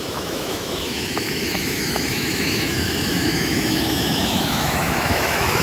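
Water pouring over a small stepped concrete weir, a steady rush of falling water that grows gradually louder as it is approached. A few faint ticks sound in the first half.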